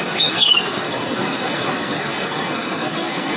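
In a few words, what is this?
thrush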